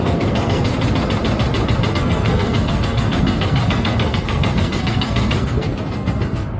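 Split-flap destination board ("patapata") clattering as its flaps turn over in a fast, even run of clicks that stops suddenly about six seconds in, over a low steady rumble.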